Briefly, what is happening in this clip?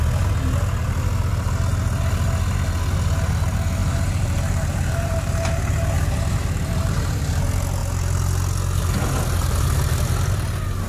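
John Deere 5045D tractor's three-cylinder diesel engine running steadily while the hydraulic tipping trailer is raised to dump soil.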